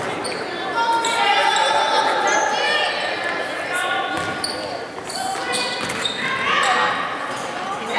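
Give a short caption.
Basketball game play in a gymnasium: a ball bouncing on the hardwood court and voices calling out, echoing through the large hall.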